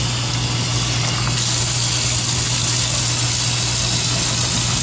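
Kitchen faucet running, a stream of water pouring into a plastic tray of pinto beans and splashing into a stainless steel sink. The splash grows brighter about one and a half seconds in.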